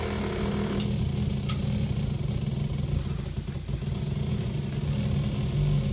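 Electric bass guitar played through a fuzz pedal, holding a low, buzzing distorted drone. About a second in there are two sharp clicks and the top end of the tone drops away.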